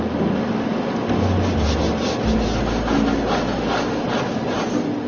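Scrub brush rubbing back and forth over the hull of an upturned canoe, washing it before it is painted. Quick, even strokes, about four a second, set in about a second in.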